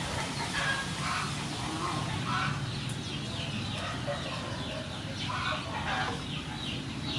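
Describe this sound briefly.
Chickens clucking repeatedly, with one sharp click late on.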